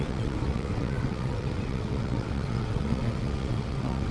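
A steady low mechanical hum, unchanging throughout, over faint outdoor background noise.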